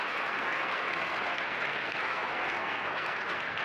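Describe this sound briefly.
Seated audience of schoolchildren applauding steadily, dense clapping that starts right after a prize winner is announced.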